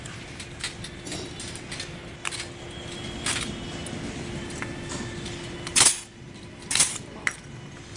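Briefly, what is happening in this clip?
Stainless steel ventilator rings and strips clinking and rattling as they are handled, in scattered sharp metallic clicks.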